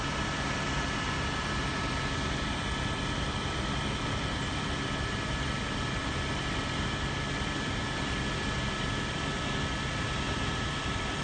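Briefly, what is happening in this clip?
Helicopter in flight heard from inside the cabin.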